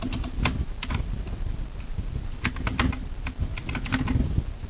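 Computer keyboard typing, faint, in three short flurries of keystrokes.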